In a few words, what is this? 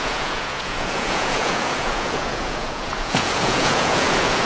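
ocean waves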